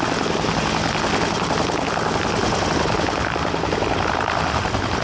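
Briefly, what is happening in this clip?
Bell UH-1 Huey helicopters running close by, their main rotors beating in a fast, steady chop.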